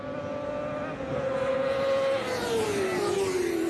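Racing motorcycle engines at high revs, growing louder, then falling in pitch from about halfway through as more than one bike is heard.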